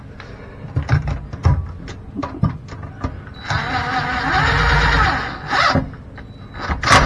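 Cordless drill/driver running for about two seconds, midway through, as it tightens a nut onto a toilet seat's hinge bolt. Before it come light clicks of small hardware being handled, and after it a few sharp knocks, the loudest near the end.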